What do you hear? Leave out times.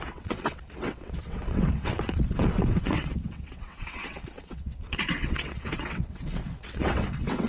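Goats bleating now and then, with footsteps in snow and a plastic tub being handled.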